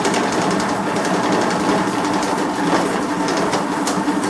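Count Lab NCS-3600 banknote counter running, feeding a stack of mixed polymer banknotes through its rollers. The motor whirs steadily under a rapid, even flicking of notes, about nine a second.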